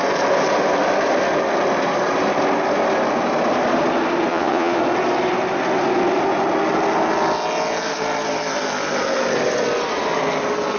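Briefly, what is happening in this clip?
Pro Late Model stock cars racing on an asphalt short track: a steady V8 engine drone.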